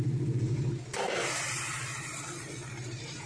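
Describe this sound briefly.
Pot of broth boiling on the stove under a glass lid.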